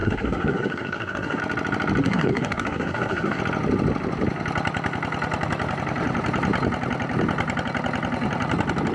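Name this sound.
tiller engine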